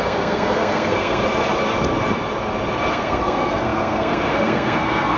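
London Air Ambulance MD 902 Explorer helicopter flying away after take-off, its engines and rotor a steady drone with a steady high whine.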